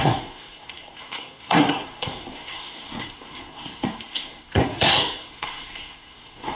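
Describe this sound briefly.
Wooden cabinet door of a carved sideboard being opened, something put inside, and shut: a few sharp wooden knocks and clatters.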